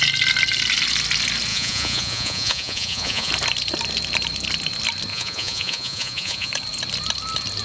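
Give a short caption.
Eggs frying in melted lard in a pan.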